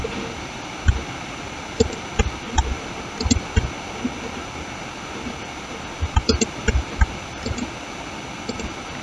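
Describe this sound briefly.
Computer mouse clicking.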